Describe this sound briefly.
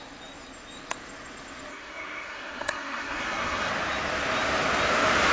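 A car passes on a nearby road.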